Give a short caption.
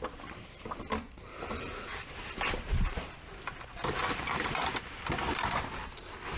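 Scattered metallic clunks, knocks and scrapes of an MGB front subframe and suspension assembly being lifted and shuffled into place under the car.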